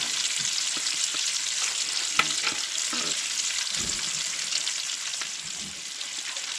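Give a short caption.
Sausage slices sizzling in a frying pan, a steady hiss of hot fat.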